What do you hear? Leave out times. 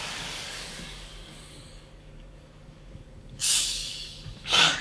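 Performers' improvised breath and voice sounds: a short sharp hiss.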